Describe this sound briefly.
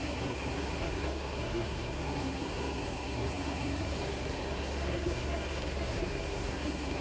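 Rotovac 360 rotary carpet extractor running steadily: a loud, even whir and suction hiss as its spinning heads and vacuum pull the cleaning solution back out of the carpet.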